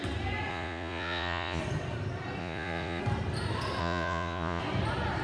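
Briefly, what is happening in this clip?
Volleyball match sounds in a reverberant gym: players and spectators talking and calling out, with a few sharp ball strikes.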